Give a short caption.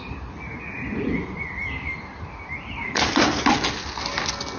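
A slingshot shot.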